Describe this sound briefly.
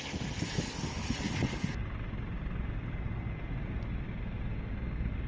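Helicopter rotor wash blasting snow, a loud rushing noise with a few knocks.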